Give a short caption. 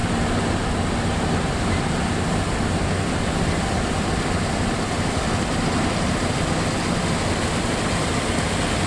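John Deere S780 combine harvester running steadily.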